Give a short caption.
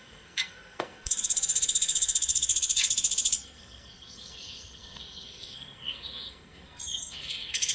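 Bird calls.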